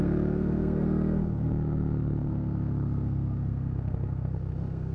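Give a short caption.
KTM 1290 Super Duke R's V-twin engine under way, its note climbing and falling in pitch several times as the bike accelerates and eases off, with a few short breaks in the note along the way.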